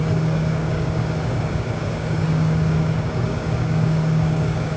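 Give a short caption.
Two Corsair LL RGB case fans running at 1000 RPM with a faint, steady hum and rush of air.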